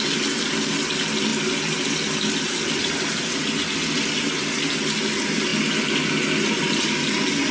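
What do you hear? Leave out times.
A bathroom tap running steadily, water splashing into the sink.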